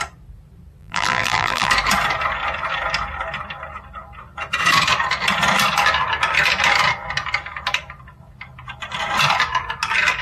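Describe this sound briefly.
Small plastic balls rolling and rattling through the plastic tubes of a building-block marble run, one run after another.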